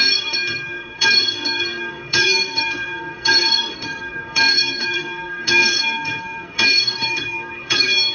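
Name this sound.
crossing bell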